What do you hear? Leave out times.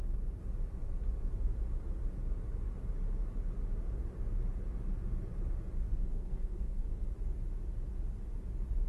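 Steady low rumble of a car's engine and tyre noise, heard from inside the cabin through a dashcam's microphone while driving at country-road speed.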